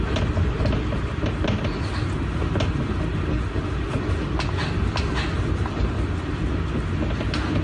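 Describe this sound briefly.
Hurricane-force wind and driving rain: a steady, deep rumble of wind buffeting the phone's microphone, with scattered sharp ticks and knocks through it.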